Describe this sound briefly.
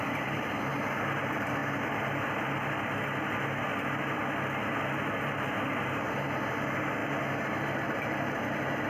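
Motor-driven rice hulling mill running with a steady mechanical drone as husked rice pours from its outlet into a plastic tub.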